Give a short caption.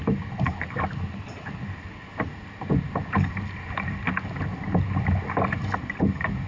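Choppy water slapping against the plastic hull of a Hobie Outback fishing kayak in irregular knocks and splashes over a low rumble of wind on the microphone.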